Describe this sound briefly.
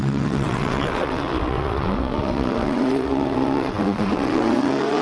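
Rally car engine revving in repeated throttle blips.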